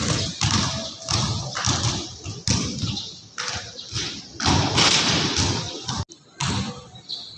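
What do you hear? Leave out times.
A basketball being dribbled on an indoor gym court, with repeated irregular bounces that ring in the large hall.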